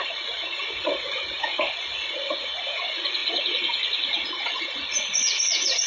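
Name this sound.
songbird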